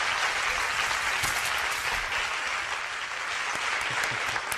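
A large crowd applauding, steady clapping throughout.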